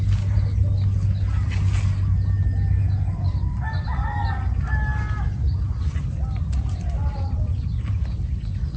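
A rooster crowing once, about four seconds in, faint over a steady low rumble.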